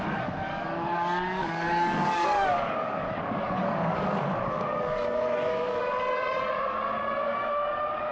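Ferrari F2003-GA Formula 1 car's 3.0-litre V10 running at high revs. Its pitch falls about two and a half seconds in, where it is loudest, then climbs steadily as the car accelerates.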